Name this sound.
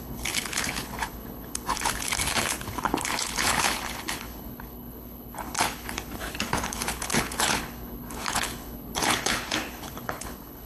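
plastic bag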